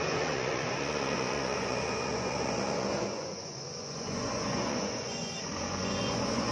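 JCB backhoe loader's diesel engine running under load as the front bucket pushes soil. The engine note drops about three seconds in, then rises again as it revs back up.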